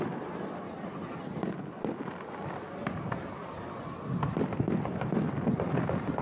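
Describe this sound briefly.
Aerial fireworks shells bursting. Scattered single bangs come first.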